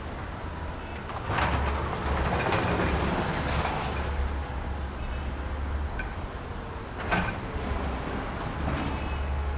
wind and the tree, Small pier, The distance the sound of house demolition
Zoom H6 + Rode NT4